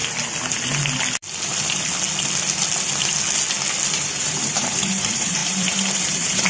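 Masala-coated karimeen (pearl spot fish) shallow-frying in hot oil in a pan, a steady sizzle. The sizzle cuts out for an instant twice, about one and a half seconds in and near the end.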